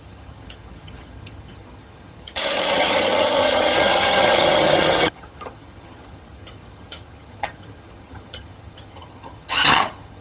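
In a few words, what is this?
cordless drill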